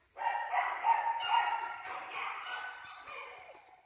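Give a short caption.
Young dogs yipping and whining in high, wavering voices.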